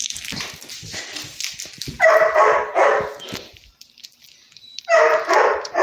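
Puppy barking during play: two bouts of three or four quick, raspy barks, the first about two seconds in and the second about four and a half seconds in.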